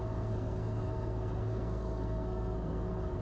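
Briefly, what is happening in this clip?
Sherp amphibious ATV's diesel engine running at a steady speed while the vehicle swims. It makes a constant, even drone.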